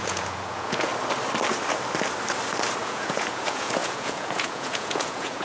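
Footsteps on a dry dirt trail strewn with leaves and twigs, an irregular run of light crunches starting about half a second in.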